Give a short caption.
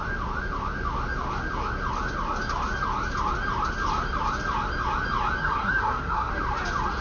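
An emergency-vehicle siren sounds a fast yelp.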